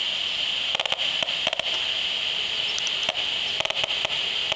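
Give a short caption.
HF35C RF analyzer's loudspeaker crackling in short bursts of clicks at irregular intervals over a steady high hiss: the audio rendering of a GE smart meter's pulsed radio transmissions.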